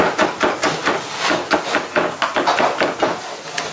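Chef's knife rapidly chopping ginger on a plastic cutting board, a quick run of about five knocks a second.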